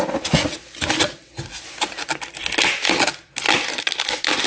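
A cardboard box and a white foam packing block being handled and lifted apart, giving irregular short scrapes, rustles and taps.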